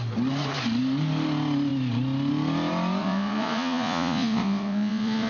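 Rally car engine, a Citroën AX, revving hard, its pitch rising and dipping again and again as the throttle comes off and back on, then holding a steadier note near the end.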